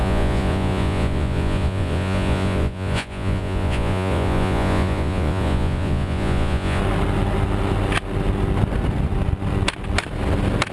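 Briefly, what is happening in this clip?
Helicopter in flight, its engine and rotor making a steady drone with several held tones, under a heavy rush of wind over the microphone and brief dropouts in the sound.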